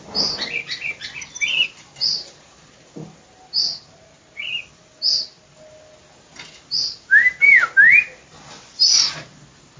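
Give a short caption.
Oriental magpie-robin (kacer) calling.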